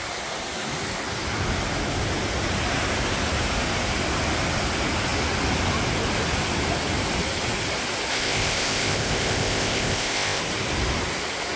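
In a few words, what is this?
waterfall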